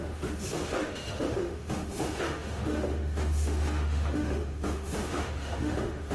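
Automatic two-hopper weighing and bagging machine running, packing about 20 bags a minute: a continuous clatter of short knocks and rattles over a steady low hum.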